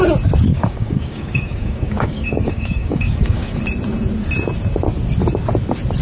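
Small metal bells tinkling with high ringing tones, among scattered light knocks, after a short animal call at the very start.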